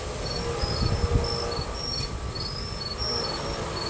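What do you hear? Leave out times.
Crickets chirping steadily in a regular series of short high chirps, over a steady low rumble with a couple of dull thumps.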